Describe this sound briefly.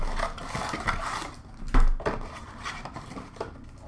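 A cardboard blaster box of hockey cards being handled and opened, and foil card packs being torn open and crinkled, in irregular bursts.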